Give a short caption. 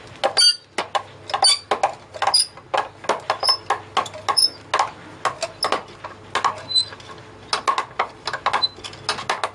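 Irregular metallic clinks and clanks from a steel barrel-squeezing press being handled and adjusted, with some strikes ringing briefly.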